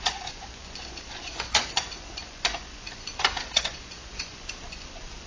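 Light, irregular metallic clicks, about six of them, as an aluminium cooking pot rocks against the top of a titanium alcohol stove while a hand holds it. The pot's slightly bent-up bottom makes it wobble on the burner.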